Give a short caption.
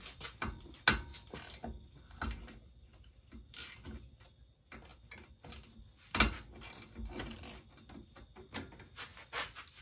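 Scattered metallic clicks, clinks and knocks of hand tools and fasteners as the top end of a Yamaha Moto-4 350 ATV engine is taken apart to pull the cylinder head, with a few louder knocks spread through.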